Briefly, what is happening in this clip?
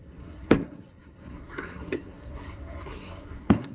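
Aerial fireworks shells bursting overhead.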